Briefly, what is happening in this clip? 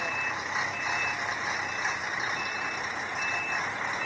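Diesel semi-truck with a loaded flatbed trailer reversing: its backup alarm beeps steadily at one pitch over the running engine.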